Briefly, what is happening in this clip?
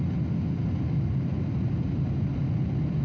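Steady cabin noise of a Boeing 777-200 in flight: a deep, even rumble of engines and rushing air that does not change.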